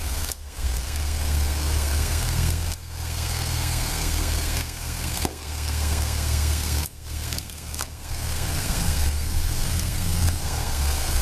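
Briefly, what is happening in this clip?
Batter fritters frying in a pan of hot oil on medium heat: a steady sizzle with a few brief sharp clicks.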